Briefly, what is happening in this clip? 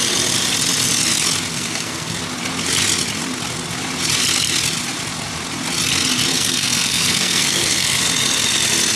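Gas walk-behind lawn mower's small engine running steadily under load while cutting long grass.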